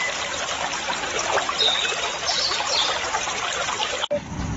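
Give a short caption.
Shallow stream running over stones, with small splashes as a banana leaf is dipped and rinsed in the water.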